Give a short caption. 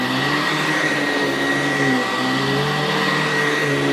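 Sanitaire 670B commercial upright vacuum switching on and running while pushed over carpet.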